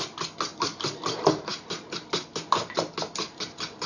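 A fork beating eggs and milk in a pan, its tines tapping the pan in rapid, even strokes, about six a second.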